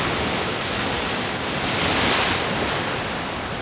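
Ocean surf breaking on a sandy, rocky shore: a steady wash of water that swells about halfway through as a wave crashes, then slowly fades as it runs back.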